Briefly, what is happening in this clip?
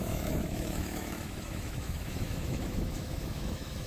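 Laden mini truck's small engine pulling away and driving off, with road traffic running around it.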